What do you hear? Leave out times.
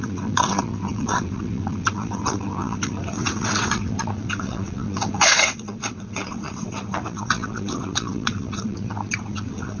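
Close-miked eating of instant noodles: chewing and slurping, with many short sharp clicks and crunches.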